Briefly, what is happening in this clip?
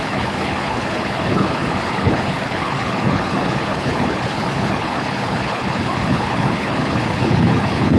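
Heavy rain falling steadily during a thunderstorm.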